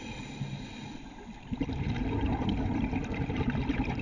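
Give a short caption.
Scuba diver breathing through a regulator underwater. Each breath is a hiss on the inhale.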